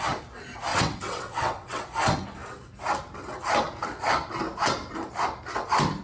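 Long-handled floor scraper pushed in short, rough strokes across an old vinyl-tile floor, scraping up carpet padding, about two strokes a second. The scraping stops about five and a half seconds in.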